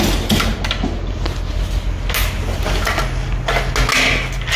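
SKS rifle shots: a few sharp cracks fired singly at uneven intervals, the loudest about four seconds in, with fainter clicks and pops between.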